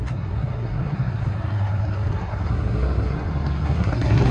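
Exhaust rumble from a 2021 Harley-Davidson Fat Boy 114's Milwaukee-Eight 114 V-twin fitted with a Big Radius exhaust, growing louder as the bike rides closer.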